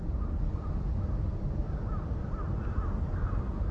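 Birds calling in a quick series of short chirps, busiest from about two to three and a half seconds in, over a steady low rumble.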